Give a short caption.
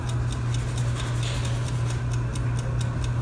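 Steady, rapid ticking over a constant low hum, with a few faint scattered taps.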